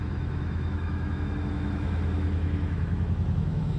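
Two coupled Taiwan Railway R200-class diesel-electric locomotives passing close by at low speed, their diesel engines running with a deep, steady drone that grows a little louder. A steady higher tone in the sound stops about three seconds in.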